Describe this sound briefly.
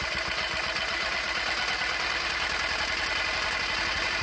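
High-compression diesel engine converted to spark ignition for woodgas, running steadily with an even firing beat while its ignition timing is set by hand, moving the pickup coil to around 13° before top dead centre.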